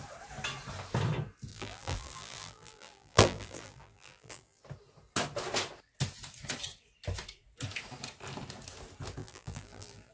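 Hand-handling noise of electrical cable being fed along a van's ceiling and worked into the cable clips: irregular rustling and scraping broken by several sharp clicks and knocks, the loudest about three seconds in.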